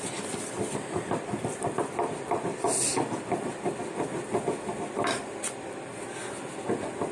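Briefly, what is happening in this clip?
Kitchen clatter of dumpling-making: rapid light clicks and taps of a rolling pin and utensils on a board.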